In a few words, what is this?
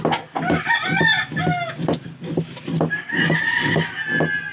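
knife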